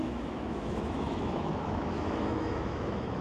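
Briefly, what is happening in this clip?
Steady city street noise.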